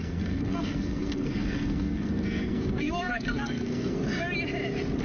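Car engine running hard as the car is floored, heard from inside the cabin, with a steady hum throughout.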